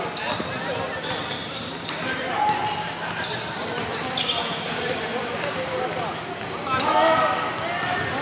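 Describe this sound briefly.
Busy gym ambience: many voices talking and calling in a large echoing hall, with basketballs bouncing on a hardwood court.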